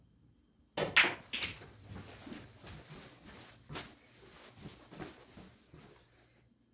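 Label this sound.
pool balls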